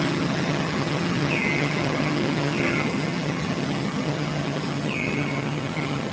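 Three short high animal calls, each dropping quickly in pitch and then holding briefly, about one and a half, two and a half and five seconds in, over a steady low background din.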